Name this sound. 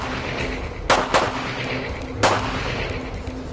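pistol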